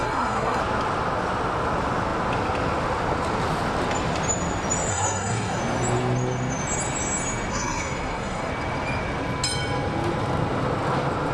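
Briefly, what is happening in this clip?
Melbourne B2-class trams running past along the street, a steady hum of traction motors and steel wheels on the rails mixed with passing road traffic.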